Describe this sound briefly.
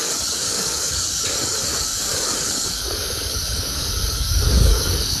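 Tropical forest ambience.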